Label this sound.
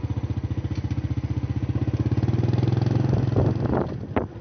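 motorcycle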